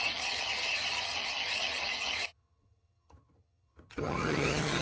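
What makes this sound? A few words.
hair dryer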